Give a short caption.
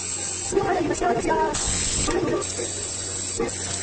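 Tattoo machine running as the needle works the skin: a steady electric hum with a high hiss over it, which dips briefly a few times.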